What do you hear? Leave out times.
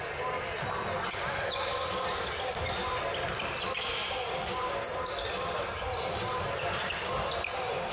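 A basketball bouncing on a hardwood gym floor during a game, with players' voices calling out. Everything echoes in a large gymnasium.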